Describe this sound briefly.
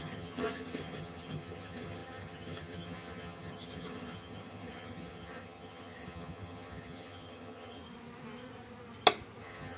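Honeybees buzzing steadily around an opened hive.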